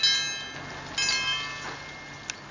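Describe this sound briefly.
Chimes ringing in a repeating pattern.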